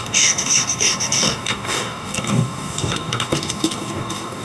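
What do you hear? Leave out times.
Small plastic clicks and taps, scattered and irregular, from an action figure's joints and parts being handled as it is posed and fitted onto a toy motorcycle.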